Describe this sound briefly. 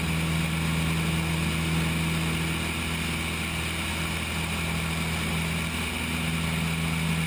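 Cessna 172's engine and propeller running steadily during the climb-out after takeoff, a constant drone with rushing airflow over the wing-mounted camera.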